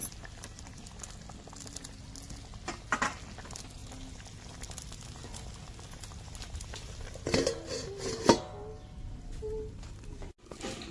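A steel lid clatters onto a steel kadai about eight and a half seconds in, with a brief ring after it. Before that there are a few light knocks over a faint background.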